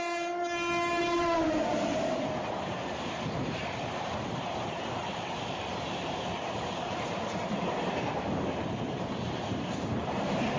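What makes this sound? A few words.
train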